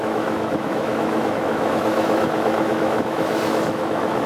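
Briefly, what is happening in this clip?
Sardine fishing boat's diesel engine running steadily under way, a constant hum with a rush of sea and wind over it.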